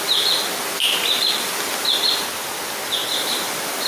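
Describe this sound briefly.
Young chicken chicks peeping.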